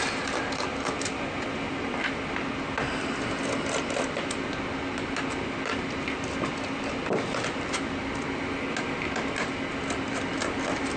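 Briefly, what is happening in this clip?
Scattered small clicks and taps of a T5 Torx screwdriver working the laptop's bottom-cover screws, with the small screws being handled, over a faint steady hum.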